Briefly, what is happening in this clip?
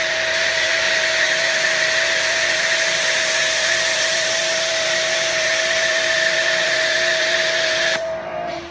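Greenworks electric pressure washer running with a steady whine while its foam lance sprays a hissing jet of foam onto a car's body.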